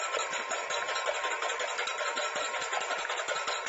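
Wire whisk beating eggs in a glass bowl: a fast, even run of clicks as the wires strike the glass, with the wet slosh of the beaten eggs.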